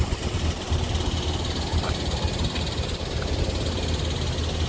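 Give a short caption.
A steady low rumble of wind buffeting the microphone, over a parked car's engine idling.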